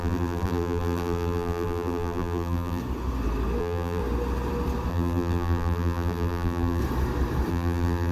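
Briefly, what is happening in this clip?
Komatsu D31P crawler bulldozer's diesel engine running steadily under load as it pushes wet dirt with its blade.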